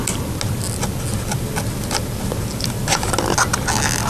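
Hobby knife blade cutting and picking at the foam tail of a model plane to cut out the old vertical fin: faint, scattered small scratches and clicks.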